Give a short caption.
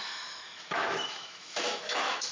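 Metal pots and pans clanking and knocking as cookware is handled and set on a gas stove, in three bursts of clatter.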